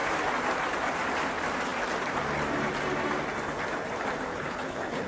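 Large crowd applauding in a hall: steady, dense clapping that eases off a little toward the end.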